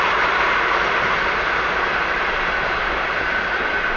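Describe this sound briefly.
Passenger train rolling away along the track.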